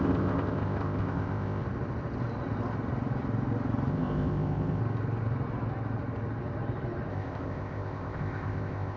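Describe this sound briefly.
Motorcycle engine idling steadily under street traffic noise.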